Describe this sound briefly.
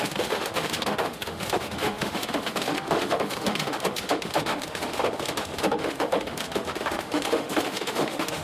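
Hail and heavy rain pelting a truck's roof, hood and windshield, heard from inside the cab: a loud, unbroken clatter of countless impacts.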